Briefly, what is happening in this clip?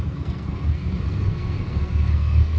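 Scania OmniDekka double-decker bus on the move, heard from the upper deck: a steady low engine and road rumble, with faint whines that rise and fall as the bus changes speed.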